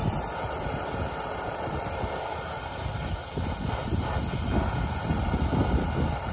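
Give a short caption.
Brazing torch flame hissing steadily as it heats a copper refrigerant joint on a heat pump's reversing valve.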